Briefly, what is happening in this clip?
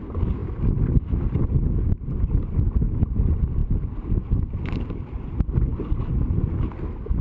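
Sailing dinghy under way at speed: strong wind buffeting the deck-mounted camera's microphone in a steady low rumble, mixed with the rush of water and spray along the hull.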